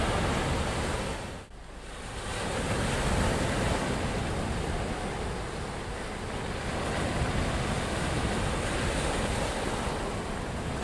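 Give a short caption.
Sea surf washing onto a sandy beach, with wind.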